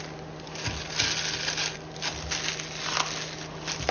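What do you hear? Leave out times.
Kitchen prep sounds: a knife clicking in short strokes as it trims the stems from shiitake mushrooms.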